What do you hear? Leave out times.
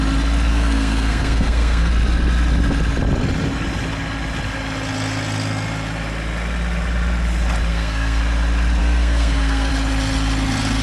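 Kubota tractor's diesel engine running steadily as it works dirt, its hum swelling and easing a little.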